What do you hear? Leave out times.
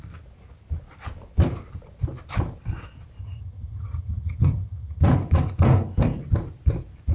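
Hands pressing and rubbing clear grip tape down hard onto a skateboard deck to work out air bubbles, the deck knocking against the table in scattered dull thunks.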